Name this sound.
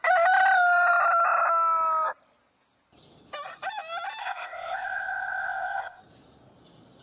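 rooster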